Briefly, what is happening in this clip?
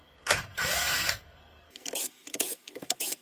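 Clicks and knocks of a wooden disc and lathe chuck being handled.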